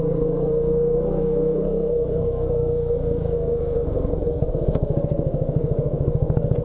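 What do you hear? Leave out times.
KTM 200 Duke's single-cylinder four-stroke engine running at low speed as the bike is ridden slowly.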